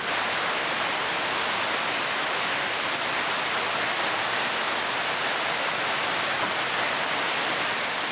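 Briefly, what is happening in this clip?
Steady monsoon rain falling on leaves, an even hiss of many drops.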